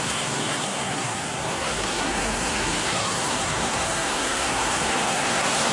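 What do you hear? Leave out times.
Jet engines of a Boeing 737 airliner on final approach with its landing gear down.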